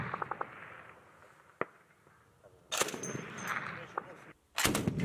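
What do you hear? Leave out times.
NSV 12.7 mm heavy machine gun firing a series of short bursts, each trailing off in a rolling echo.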